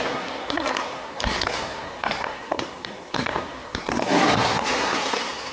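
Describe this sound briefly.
Professional fireworks display firing in rapid succession.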